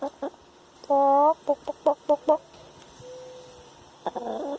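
Hen clucking in a run of short, quick notes, with one longer drawn-out squawk about a second in and a soft low murmur midway.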